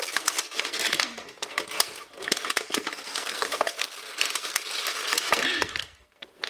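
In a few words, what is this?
plastic packaging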